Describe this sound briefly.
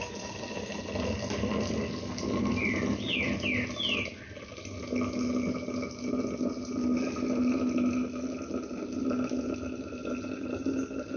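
Coffee trickling from a cone filter into a thermos flask as hot water is poured over the grounds: a steady pouring sound whose pitch rises as the flask fills.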